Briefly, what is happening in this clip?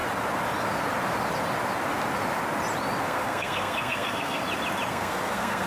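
Steady rush of road traffic noise.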